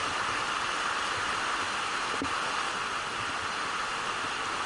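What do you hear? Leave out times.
Fast river water running over rapids and a small weir: a steady rushing hiss throughout.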